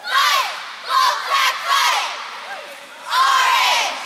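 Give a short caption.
Cheerleading squad shouting a chanted cheer in unison, a string of short loud yells, with spectators yelling and cheering along.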